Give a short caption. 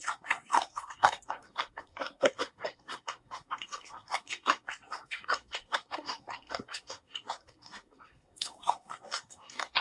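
Close-miked biting and chewing of crisp stir-fried asparagus.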